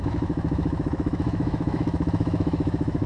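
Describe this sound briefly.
Single-cylinder engine of a Suzuki DR dual-sport motorcycle running at low trail speed, heard from on the bike. The revs rise and fall as the rider works the throttle over rough, muddy ground.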